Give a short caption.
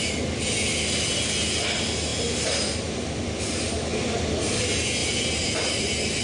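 Steady workshop machinery noise: a low hum under an even rushing hiss, with a few short sharp clicks.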